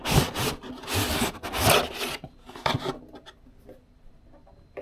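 Cardboard packaging rubbing and scraping as the box is pulled open, in four or so scraping strokes during the first three seconds, then quieter.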